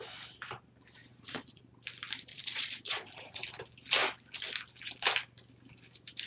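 Foil wrapper of a hockey card pack being torn open and crinkled by hand: a run of irregular crackles and crunches, busiest in the middle.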